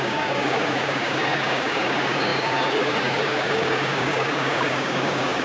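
A steady rushing hiss with a faint low hum under it, holding level throughout.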